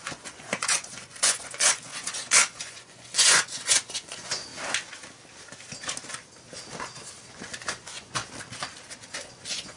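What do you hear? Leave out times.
Velcro straps on a carport's canvas cover being ripped open and fastened around the metal frame poles.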